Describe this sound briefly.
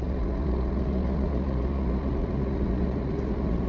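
Diesel engine of a Setra S 315 NF city bus with a manual gearbox, running under way.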